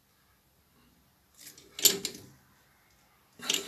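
A hex key turning in a grub screw on a lathe chuck's adjustable jaw as the screw is tightened. A faint tick is followed by two short clacks, one about two seconds in and one near the end.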